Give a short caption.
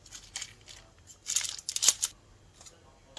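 Paper cupcake cups and a piping bag being handled.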